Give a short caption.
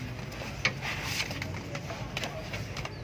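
Nissan Navara's 2.5-litre diesel engine running with a steady low hum, with a few sharp clicks and taps from hands working in the engine bay.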